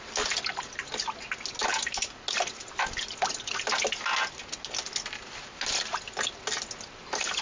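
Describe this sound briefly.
Water dripping irregularly from a cut, shut-off PEX hot water line: many small drips still coming out of the line.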